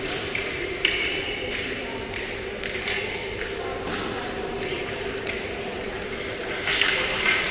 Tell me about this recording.
In the last day of fencing course, the use of contact alarms are introduced. Therefore you can hear several bouts going on simultaneously. Appears to build in intensity of combat/competition